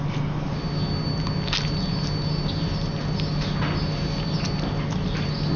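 Gloved hands pressing and stacking raw marinated chicken onto a shawarma spit: soft wet squishes and scattered clicks, with one sharper click about one and a half seconds in. Under it runs a steady low hum, and a thin high whine comes in about half a second in.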